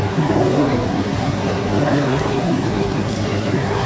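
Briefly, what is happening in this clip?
Steady food-court background din: a low hum with indistinct chatter from other diners and a few faint clicks of tableware.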